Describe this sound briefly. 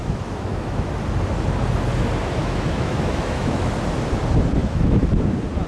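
Rough sea surf breaking on the shore, a steady rushing wash, with strong wind buffeting the microphone in a low rumble.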